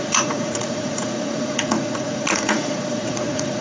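A few sharp light clicks and taps of a crochet hook and rubber bands against the pegs of a small clear plastic loom, the loudest about a third of a second in and a quick cluster of two or three about two and a half seconds in.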